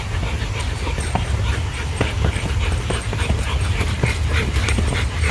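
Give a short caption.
Several leashed dogs and their walkers moving along a paved path.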